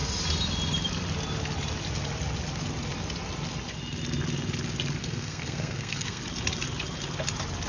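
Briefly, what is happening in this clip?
Eggs being cracked onto a large flat iron griddle and frying, a sizzling hiss with small crackles and spits, over a steady low rumble of street traffic.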